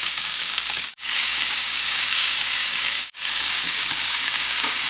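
Sliced carrot, potato and leek sizzling in hot oil in a stainless steel frying pan as they are tipped in and stirred: a steady frying hiss. The sizzle cuts out for an instant three times.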